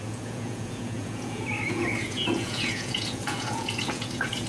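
Egg-dipped bread slices frying in hot oil in a pan, sizzling steadily, with sharper crackles and pops from about halfway through as a slice is lifted out of the oil to be turned.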